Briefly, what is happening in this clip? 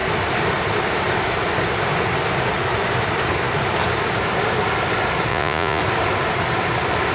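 Steady rush of water pouring over a low concrete weir.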